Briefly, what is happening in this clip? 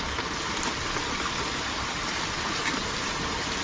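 Steady rush of a small stream of flowing water.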